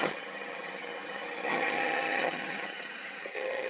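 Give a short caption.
VEF Spidola 230-1 transistor radio being tuned across a band: static hiss with steady whistling tones that shift as the dial moves between stations.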